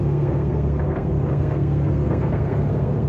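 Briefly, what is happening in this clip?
Boat engine running steadily, a loud low drone under rushing water and wind on the microphone.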